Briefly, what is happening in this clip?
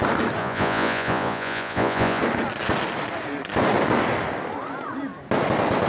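Firecrackers going off in a rapid, irregular string of sharp cracks for most of the time.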